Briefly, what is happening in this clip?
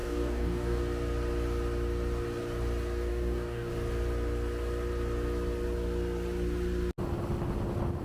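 Boat engine running steadily at speed.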